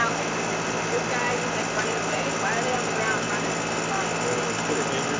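A machine motor running at a steady pitch, with a constant low hum, under faint indistinct voices.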